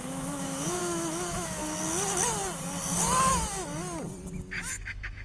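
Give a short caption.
Snowmobile engine accelerating along a trail.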